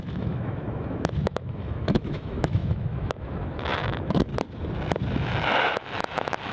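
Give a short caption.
New Year's fireworks: aerial shells bursting overhead in a dense series of sharp bangs.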